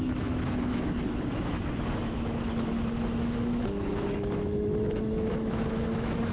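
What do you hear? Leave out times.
Sport motorcycle engine running at steady highway speed with a droning note, heard from the rider's camera under rushing wind noise.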